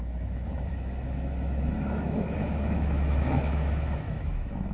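Toyota Hilux Surf SUV engine held at high revs while its wheels spin in deep snow without grip, the SUV stuck. The driver blames poor tyres. The revs ease off about four seconds in.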